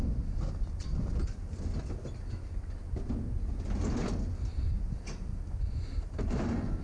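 Vehicle loaded with scrap metal driving: a steady low road rumble, with the load rattling and clanking louder at the start, about three and a half seconds in and near the end.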